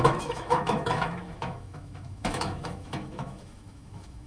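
Hand screwdriver driving a screw through the centre of a thin metal pizza pan: a run of clicks and metallic scrapes in the first second or so, another short burst about two and a half seconds in, then fainter handling.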